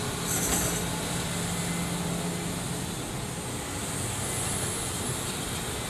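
Sany SY365H excavator's diesel engine running steadily under load as the machine works mud. Its steady engine tone eases about two and a half seconds in, and a short high hiss comes about half a second in.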